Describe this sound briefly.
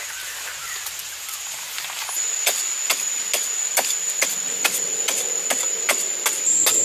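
Hands scraping and scooping loose dry soil, clods and small stones into a woven bamboo basket, with a run of sharp clicks and knocks as clods and stones land. A steady high-pitched whine runs through most of it.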